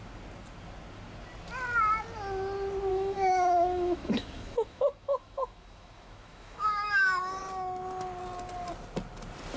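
A cat meowing: two long, drawn-out meows that drop in pitch at the start and then hold steady, with four short, quick meows between them. A brief scuffling or rustling noise follows near the end.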